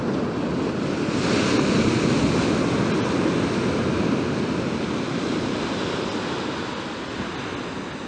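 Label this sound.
waves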